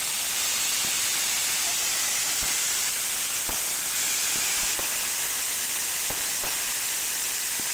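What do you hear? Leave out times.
Fireworks.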